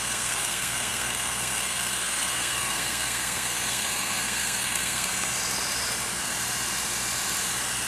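DeJur 750 film projector running steadily at low speed with its covers off: a constant whir from its brush motor driving the exposed gears, cogs and chain drives.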